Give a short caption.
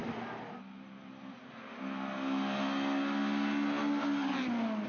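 Honda Civic hatchback's engine at high revs as it races away up a hill road.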